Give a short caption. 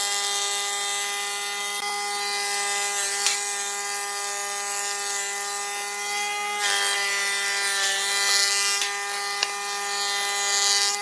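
Thickness planer running with a board feeding through it: a steady motor whine over the hiss of the cutterhead shaving the wood, with a few brief knocks.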